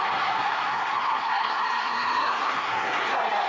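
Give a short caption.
Volleyball being bounced and struck during play, several sharp ball impacts ringing in a large gym, over players' and spectators' voices.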